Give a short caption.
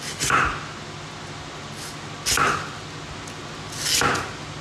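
A large kitchen knife cutting thick slices from a peeled raw potato, each stroke ending in a sharp knock on a wooden chopping board.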